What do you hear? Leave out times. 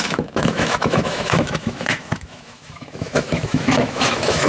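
Cardboard shipping box being torn open by hand: repeated bursts of tearing and rustling cardboard, with clicks and knocks as the smaller boxes inside are handled.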